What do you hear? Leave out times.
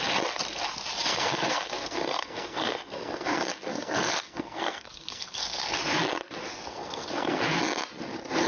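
Soft white ice and freezer frost being bitten and chewed, a dense, irregular run of crunches, bite after bite.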